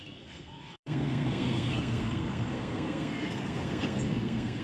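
Steady low rumble of background noise. It jumps much louder after a brief dropout about a second in.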